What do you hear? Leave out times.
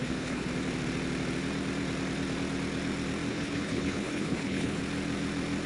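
Pressure washer engine running steadily at a constant pitch while a rotary surface cleaner is pushed over wet concrete, with a faint hiss under the hum.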